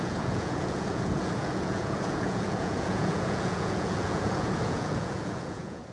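Wind buffeting the microphone over the wash of river waves, a steady rushing noise with a low rumble. It fades out just before the end and cuts straight back in.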